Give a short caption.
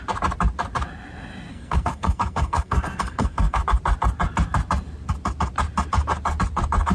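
Paintbrush dabbing paint onto a canvas.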